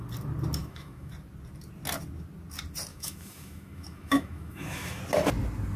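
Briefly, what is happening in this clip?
Light plastic clicks and rattles as the Landi Renzo LPG injector rail and its wiring connectors are handled by hand.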